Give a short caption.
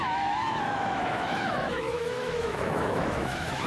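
FPV freestyle quadcopter's brushless motors and propellers whining, the pitch rising and falling with the throttle.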